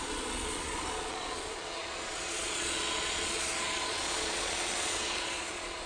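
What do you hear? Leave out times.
Creality CR-5 Pro H 3D printer running a print: a steady whir of its cooling fans with a few faint steady tones. The stepper motors make almost no sound, typical of very quiet stepper drivers.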